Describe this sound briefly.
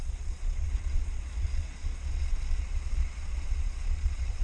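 Wind buffeting the camera's microphone as a skier moves downhill, a heavy rumble that swells and drops, with a fainter hiss of skis sliding over packed snow.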